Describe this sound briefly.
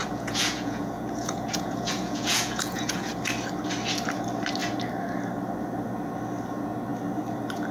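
Steady drone of a Boeing 737's cabin and engines in flight.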